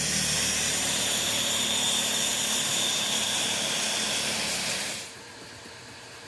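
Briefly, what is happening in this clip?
Shop-Vac shop vacuum running, its hose nozzle sucking dog hair and dirt out of a car's cargo-area carpet and seals.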